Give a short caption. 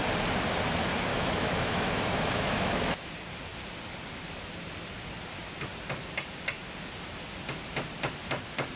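A steady rushing hiss whose level jumps several times.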